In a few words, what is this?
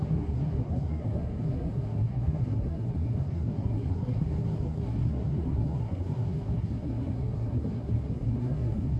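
train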